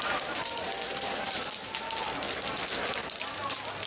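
Big fire of a burning New Year's effigy's wooden frame, crackling with many sharp pops, while a crowd talks.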